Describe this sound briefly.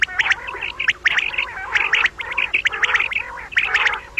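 Common quails calling in a dense, continuous chorus of quick, sharp, repeated high notes: a recorded quail call played as a hunting lure.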